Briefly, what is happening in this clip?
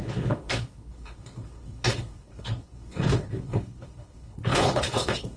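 A drawer in a white chest of drawers knocking and rattling as a cat paws at it and pulls it open.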